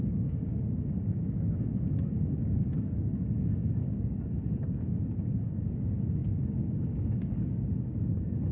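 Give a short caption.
Jet airliner cabin noise on landing: a steady low rumble of engines and airflow.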